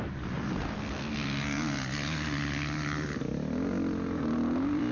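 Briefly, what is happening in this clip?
Dirt bike engine being ridden hard.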